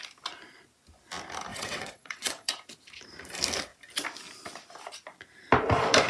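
Adhesive tape runner rolled along a cardstock tab, with faint scraping and clicking of the dispenser and paper. About five and a half seconds in, a louder second or so of card rustling and light knocks on the table.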